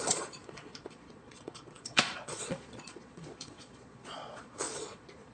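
A man eating dumplings in soup close to the microphone: several short slurps and breaths, with faint chewing and small clicks between them.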